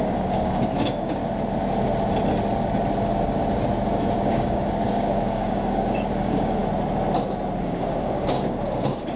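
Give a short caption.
Compact tractor's engine running steadily under load while mowing, with a steady whine over the engine noise and scattered sharp ticks.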